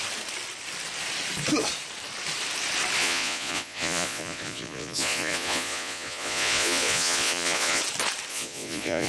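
Bubble wrap and plastic packing rustling and crinkling as it is pulled off an autoharp, with a single knock a little over one and a half seconds in and heavier crackling near the end.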